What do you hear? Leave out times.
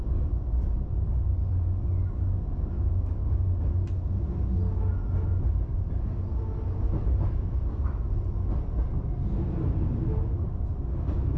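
Sanyo Electric Railway 3000-series electric train pulling away and gathering speed, heard from the cab.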